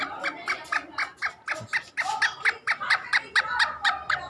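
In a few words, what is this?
francolin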